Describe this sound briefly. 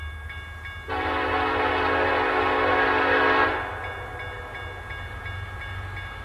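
EMD SD70ACe diesel locomotive with its 16-cylinder EMD 710 engine approaching with a train of tank cars: its low engine rumble grows steadily louder while a bell rings steadily.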